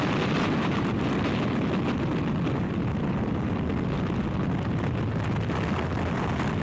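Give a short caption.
Jump aircraft engine and door noise heard from inside the cabin, giving way to continuous freefall wind noise buffeting the skydiving camera's microphone.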